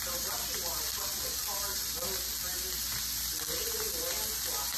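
Vegetables sizzling as they fry in a pan, a steady hiss, with two light clicks, one a little past the middle and one near the end.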